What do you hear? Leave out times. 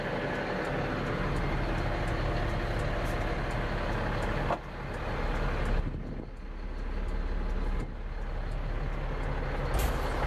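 Caterpillar C7 diesel engine of a Chevy C7500 water truck running steadily.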